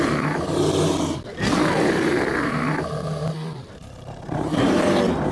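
Three long, deep animal roars, each about two seconds, with the last the loudest.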